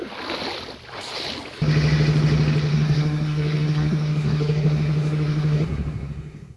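A wavering rushing noise, then a loud, steady low engine drone that cuts in about a second in, holds for about four seconds and fades away.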